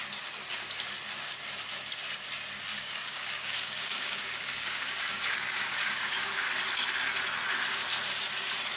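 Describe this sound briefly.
Battery-powered Tomy toy trains running on blue plastic track.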